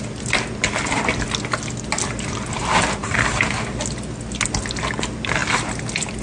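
Hands squishing raw chicken legs and chopped onion through barbecue sauce in a plastic bowl: faint, irregular wet squelches and smacks.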